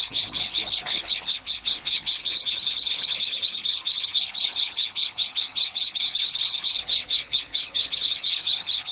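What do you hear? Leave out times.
Nestling birds chirping continuously: a dense, high-pitched chatter of rapid calls that never lets up.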